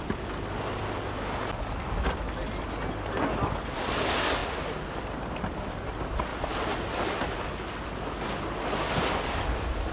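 Wind buffeting the microphone over the rush of choppy sea, with waves splashing up louder in surges every few seconds.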